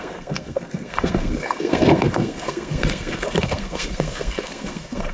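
Close footsteps and rustling of clothing and gear as a person walks right up to the microphone, with scattered irregular clicks and knocks, a little louder about two seconds in.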